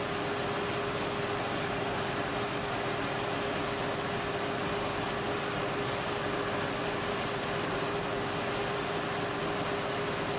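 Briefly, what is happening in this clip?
Claas Lexion combine harvester running while its unloading auger pours grain into a trailer: a steady machine noise with a constant hum.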